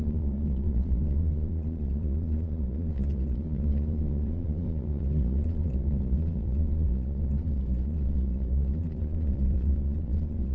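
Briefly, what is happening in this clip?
Airbus A320neo on its takeoff roll, heard from inside the cabin over the wing: the turbofan engines at takeoff thrust and the wheels rumbling along the runway, making a steady, loud, low rumble.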